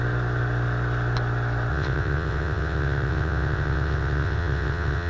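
Boat's outboard motor running at a steady, unchanging pitch as the boat cruises upriver. Two faint clicks sound about a second and a half and two seconds in.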